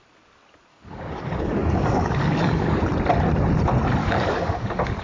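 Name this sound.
kayak on river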